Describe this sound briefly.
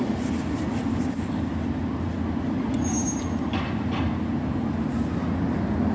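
EP07 electric locomotive pulling a passenger train away from the platform and past, with a steady rumble of wheels on rail.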